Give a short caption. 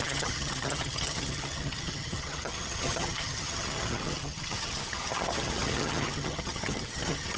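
Devinci Spartan carbon mountain bike ridden fast down a dirt and gravel trail: wind rushing over the microphone, tyres rolling over dirt and loose stones, and frequent knocks and rattles from the bike over bumps.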